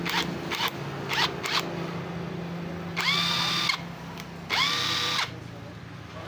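Electric impact wrench run with no load, being tested after repair: four quick trigger blips, then two longer runs of under a second each in which the motor whine climbs quickly and then holds steady.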